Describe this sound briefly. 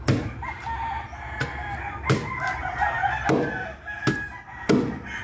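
Chickens and roosters crowing and clucking in several long stretches, over repeated sharp knocks of a heavy cleaver chopping fish on a wooden chopping board.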